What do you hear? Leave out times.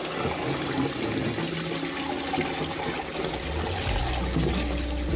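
Dirty water from a carpet extractor's recovery tank pouring out of its drain hose and splashing through a metal floor-drain grate, a steady gush with no break. This is the tank being emptied after carpet extraction.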